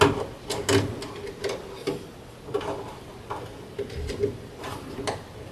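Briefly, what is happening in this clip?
Irregular light clicks and taps of a wire being handled and routed by hand through an electrical control panel's plastic wiring duct and terminals, over a faint steady hum.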